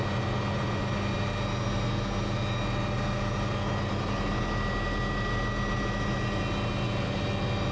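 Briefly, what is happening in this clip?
Helicopter engine and rotor running steadily in flight, a constant low drone with a steady high whine over it.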